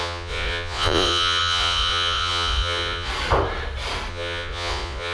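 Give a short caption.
Dumbbell snatches.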